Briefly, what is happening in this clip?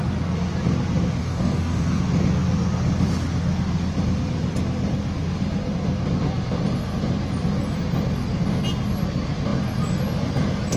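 Hino truck's diesel engine running at low revs as the truck crawls slowly off the ferry ramp, a steady low rumble that barely changes, with a few faint clicks.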